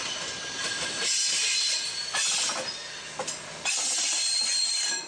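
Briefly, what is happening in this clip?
Passenger multiple-unit train passing on a curve, its wheel flanges giving high-pitched squeals that come and go over the clatter of wheels on the rails.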